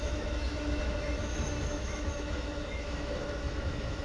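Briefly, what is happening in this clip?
A train rolling past.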